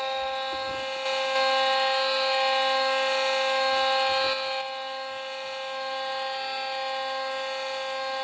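The South Carolina Stingrays' hockey goal horn sounding one long, unbroken blast on a single steady pitch. It starts abruptly and is a little louder between about one and four seconds in.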